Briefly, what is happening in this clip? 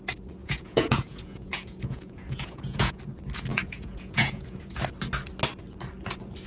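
Spiny lobster tail shell crunching and cracking as kitchen shears cut down it and hands pull it apart: a run of irregular clicks and snaps, with a few sharper cracks.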